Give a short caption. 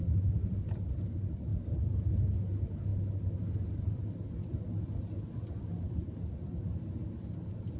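Steady low rumble of a car driving on a wet road, heard from inside the cabin, with light rain on the windscreen.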